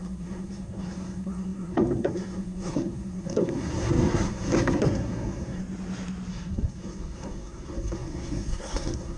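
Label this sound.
wind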